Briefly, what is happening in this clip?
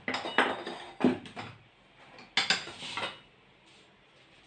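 Metal kitchen pots, bowls and utensils clattering as they are handled and set down, in a few bursts.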